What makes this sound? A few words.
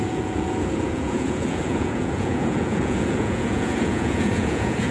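train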